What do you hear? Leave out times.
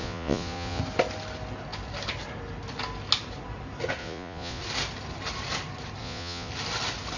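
Clear plastic wrapping crinkling and cardboard rustling as a nonstick frying pan is lifted out of its box and unwrapped.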